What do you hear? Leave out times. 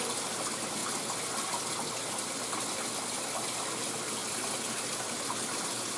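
Water rushing and bubbling steadily in a live-fish tank aerated with fine bubbles.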